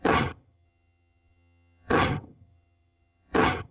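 Pitched-down LinnDrum rim shot fed through an Eventide H910 Harmonizer plugin with feedback, played three times. Each hit is a sharp crack with a short tail that drops in pitch, and it comes out slightly different each time.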